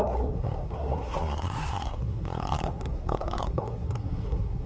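Irregular scraping, rustling and clicking of gear being handled, with a sharp knock right at the start, over a steady low rumble.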